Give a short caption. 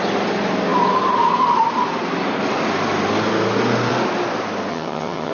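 A car driving off hard, its engine running loudly.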